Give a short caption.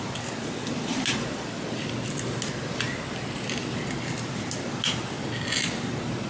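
Flat iron clicking as its plates clamp shut and open on a section of hair: a scattering of light, sharp clicks at uneven intervals over a faint hiss.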